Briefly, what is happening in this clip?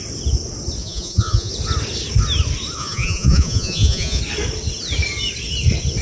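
Many birds chirping and calling from the trees in short, scattered calls over a steady high insect drone. Now and then there is a low rumble.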